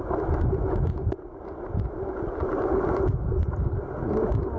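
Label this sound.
stream water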